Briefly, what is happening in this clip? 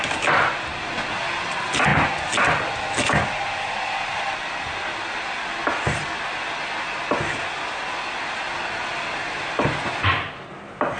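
Chef's knife cutting through onion and striking a wooden cutting board.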